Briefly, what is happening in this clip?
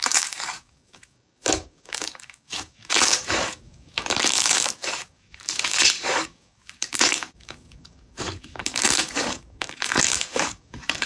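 Jelly slime with small foam beads being squished and pressed by hand, giving sticky squelches and bubble pops in short, irregular bursts with brief gaps between them.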